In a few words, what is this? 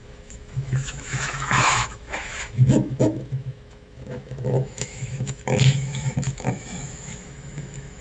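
leather knife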